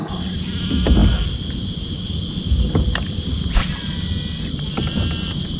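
A steady, high-pitched insect chorus, with low rumbling noise beneath it and a few sharp clicks or knocks, the loudest about three and a half seconds in.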